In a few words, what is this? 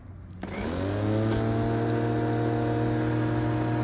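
lawnmower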